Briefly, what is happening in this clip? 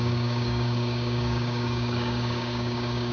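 Electric potter's wheel running with a steady hum while wet, slip-covered hands slide over a large clay pot spinning on it, giving a wet swishing sound.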